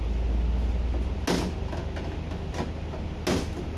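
Plastic back cover of a Samsung UN65RU7100 TV being pried along its seam with a flat-blade screwdriver, giving two sharp clicks about two seconds apart as the cover's clips snap loose.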